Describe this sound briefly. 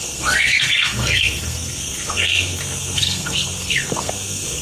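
Budgerigars chirping in short, scattered calls.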